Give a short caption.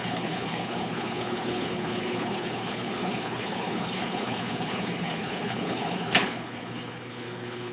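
Power XL air fryer running mid-cook, its fan giving a steady hum.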